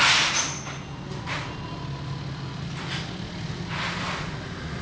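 Motor traffic: a steady low engine rumble with several brief rushes of noise as vehicles go by, the strongest right at the start.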